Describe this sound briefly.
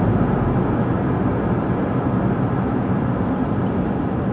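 Car engine and tyre noise heard from inside the cabin while driving, a steady low rumble.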